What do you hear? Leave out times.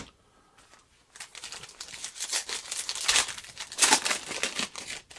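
Foil wrapper of a trading-card pack being torn open and crinkled.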